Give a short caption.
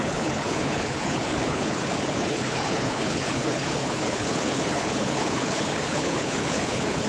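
Steady rush of falling water from a waterfall and creek.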